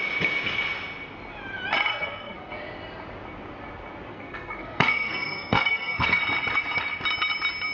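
A 60 kg barbell loaded with bumper plates clanks as it is pulled from the floor and again about one and a half seconds in as it goes overhead. About four and a half seconds in it is dropped: it hits the platform and bounces several times, and the bar, plates and collars clink with a high metallic ring that dies away.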